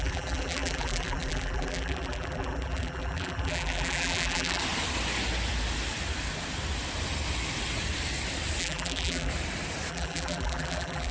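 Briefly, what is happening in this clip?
Street traffic on a wet road: car and truck engines running and tyres hissing through water, over a steady wash of noise.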